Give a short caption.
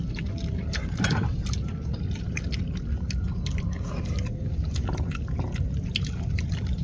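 People eating: chewing, with chopsticks clicking and scraping against ceramic bowls in many short sharp taps, over a steady low rumble.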